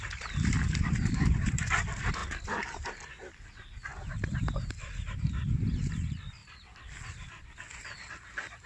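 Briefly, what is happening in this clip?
A dog panting, with many small ticks and rustles of paws and movement.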